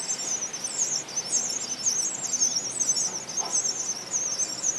the starling brings food to his children
birds, noise, nature, recorder